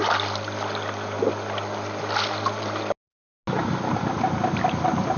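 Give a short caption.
Steady low hum of an idling boat engine, with a constant high hiss above it and a few faint brief calls.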